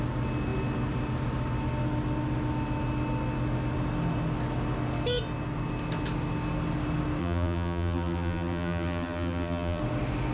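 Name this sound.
excavator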